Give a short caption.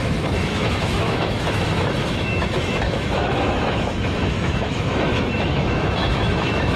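Covered hopper cars of a unit grain train rolling past on jointed rail: a steady rumble with the clickety-clack of wheels crossing the rail joints.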